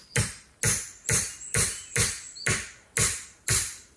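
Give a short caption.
A faint, rapid high trill of a small bird.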